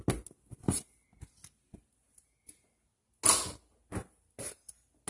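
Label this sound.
track links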